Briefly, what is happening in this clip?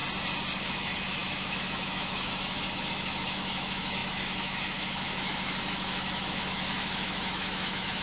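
Bandsaw mill running steadily, a constant machine drone with a low hum.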